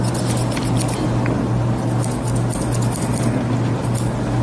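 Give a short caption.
Grooming scissors snipping a Pomeranian's fur in quick, light, repeated cuts.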